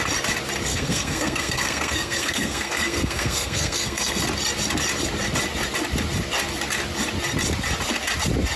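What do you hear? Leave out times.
Farrier's hoof rasp filing a horse's hoof, a run of repeated scraping strokes.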